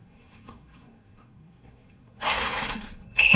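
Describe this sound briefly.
Ryobi cordless impact driver running in short bursts as it drives screws through mounting clips into a steel ceiling batten.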